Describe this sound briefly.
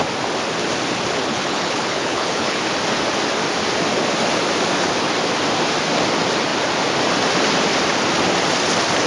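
River whitewater rapids rushing and churning around an inflatable raft as it rides through them: a steady, loud rush of water that swells a little now and then.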